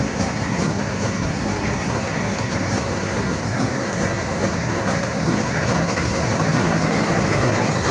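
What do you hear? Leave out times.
Conveyor-fed corn sheller running under load, driven by a single-cylinder diesel engine: a steady engine drone under a dense clattering rattle of cobs being threshed.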